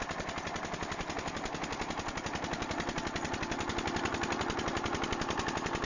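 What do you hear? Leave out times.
Single-cylinder 8 hp diesel water-pump engine running steadily under load, its exhaust beat a rapid, even chugging.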